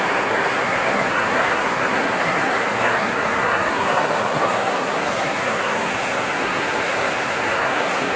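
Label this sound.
water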